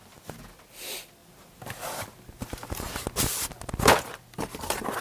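Cardboard boxes and plastic packaging being handled: irregular rustling, crinkling and scraping, loudest about three and a half seconds in.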